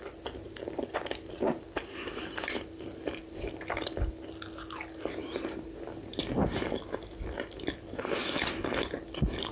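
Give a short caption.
Close-miked chewing and biting of a person eating chicken curry with puri, full of irregular wet clicks and crunches. A faint steady hum comes and goes underneath.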